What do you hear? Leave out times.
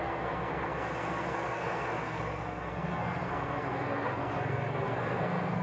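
KiHa 120 diesel railcar pulling away from a station: its engine idles with an even clatter.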